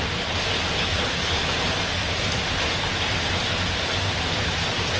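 A light rain shower falling steadily, an even hiss with a few faint drop ticks.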